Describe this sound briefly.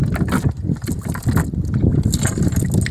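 Wind buffeting the microphone as a low, uneven rumble, with scattered sharp clicks and rustles from a nylon cast net and its lead sinkers being gathered and handled on a wooden boat's plank deck.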